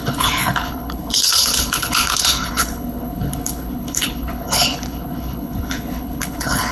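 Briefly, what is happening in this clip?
Close-up eating sounds of crab legs being bitten and sucked: a series of sharp clicks and cracks of the shell.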